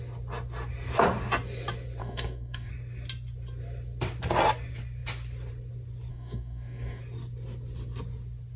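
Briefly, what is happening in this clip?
Kitchen knife cutting a papaya on a wooden cutting board.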